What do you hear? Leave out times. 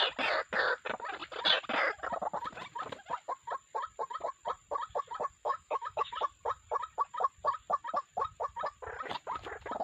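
White-breasted waterhens calling: loud, harsh, croaking notes repeated rapidly.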